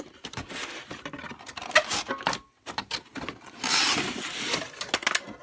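Plastic toy house being slid out of its cardboard box: cardboard and plastic rubbing and scraping, with irregular small knocks and a denser stretch of scraping about three and a half seconds in.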